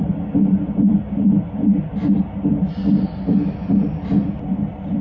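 Fetal heart rate monitor playing the baby's heartbeat as a steady run of soft whooshing pulses, a little over two beats a second. Two faint clicks come through midway.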